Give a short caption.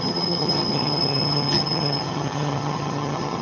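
Steady low rumble of a moving road vehicle heard from inside its cabin.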